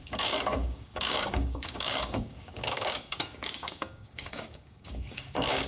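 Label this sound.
ratchet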